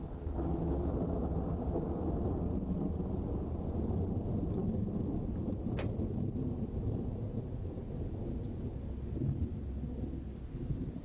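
Thunder rolling in a long, deep rumble that swells about half a second in, with a sharp crack about halfway through and another surge near the end.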